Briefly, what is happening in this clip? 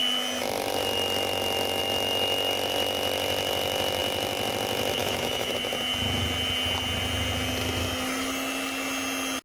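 Electric hand mixer running steadily, its beaters whisking a thin rice-flour batter in a bowl, with occasional short knocks.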